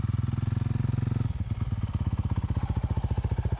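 Honda CRF450L's single-cylinder four-stroke engine idling through its aftermarket Yoshimura RS4 exhaust, with an even beat of firing pulses. About a second in, it settles into a slower, more distinct thump.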